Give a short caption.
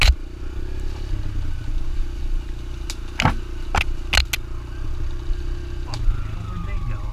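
Kawasaki KLX140L dirt bike's single-cylinder four-stroke engine running steadily at low speed on a rough trail.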